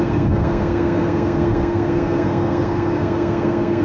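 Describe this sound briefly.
A steady mechanical hum holding one pitch, over a broad rumbling noise with irregular low buffeting.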